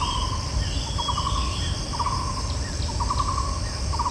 Pasture Yen Family, 埔里鎮桃米里 - Birds singing
Birds singing
Zoom H2n MS+XY
Puli Township, 水上巷28號, 28 April 2016, 07:38